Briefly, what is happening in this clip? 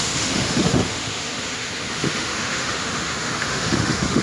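Steady low machinery hum under wind buffeting the microphone, with a few louder gusts.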